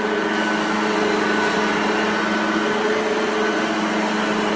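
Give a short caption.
Hoover Junior U1104 upright vacuum cleaner running continuously: a steady motor hum with a thin high whine above it.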